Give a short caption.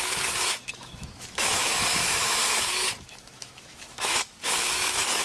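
Black & Decker Alligator battery lopper chainsaw running in four short bursts as its chain cuts through branches.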